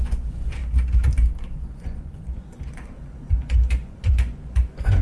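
Computer keyboard keys clicking in irregular clusters of quick taps with short gaps between, each tap with a dull knock, as keyboard shortcuts are pressed.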